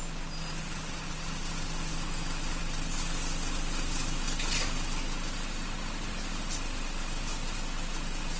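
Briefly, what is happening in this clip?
Irisbus Citelis city bus heard from inside the passenger cabin, its engine pulling steadily under load as the bus drives along.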